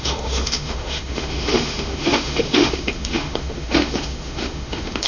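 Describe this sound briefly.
Close-miked biting and chewing of KFC crispy fried chicken: the breaded crust crackling and crunching in irregular bites.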